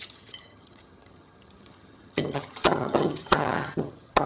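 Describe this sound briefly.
Dry breakfast cereal poured from a bag into a bowl.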